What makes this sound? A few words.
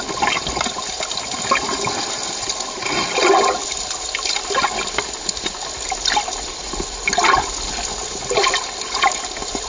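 water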